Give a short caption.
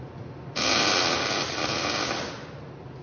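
Welding an oxygen-sensor bung into a steel exhaust header.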